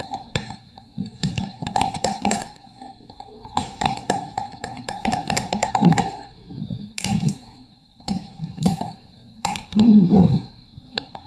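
Metal spoon stirring and scraping in a Pyrex glass measuring jug: irregular clinks and scrapes of metal against glass, with a louder burst of scraping about ten seconds in.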